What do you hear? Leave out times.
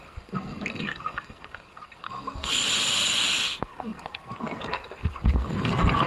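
Scuba regulator breathing underwater.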